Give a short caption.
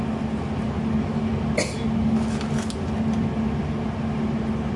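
Steady low machine hum, like a kitchen appliance or fan running, with a few brief faint crinkles of a plastic cheese bag being handled.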